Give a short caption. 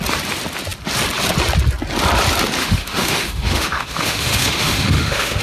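Footsteps of a person walking along a street pavement: a series of short, unevenly spaced steps over a low, uneven rumble.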